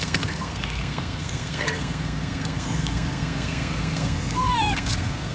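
Baby macaque crying with a few short, high, falling calls, the clearest one near the end. These are the distress cries of an infant left alone by its mother.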